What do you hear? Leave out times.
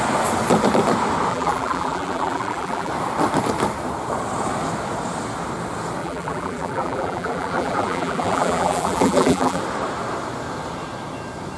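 Steady outdoor traffic noise, with five short clusters of sharp knocks or clatter spread through it.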